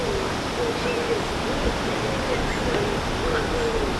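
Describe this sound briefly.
A pigeon cooing over and over in low, wavering phrases, with a few faint chirps from smaller birds and a low rumble of wind on the microphone.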